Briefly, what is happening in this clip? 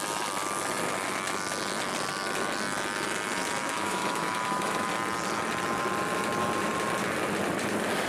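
Drag bike launching and accelerating flat out down the strip.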